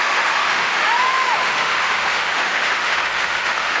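Audience applauding steadily, with a short high tone that rises and falls about a second in.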